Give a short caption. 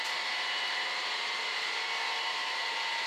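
Steady whine of an electric motor-driven blower or fan running without a break, with several steady high tones over a rushing noise.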